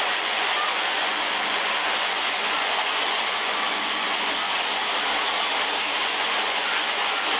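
Muddy lahar floodwater rushing in a torrent under heavy rain: a steady, dense rushing hiss with no breaks.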